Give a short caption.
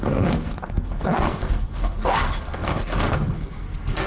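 Backpack zipper being pulled in several short strokes.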